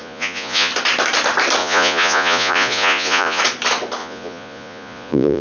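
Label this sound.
audience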